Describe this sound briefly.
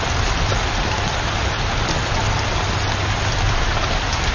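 Steady rain falling.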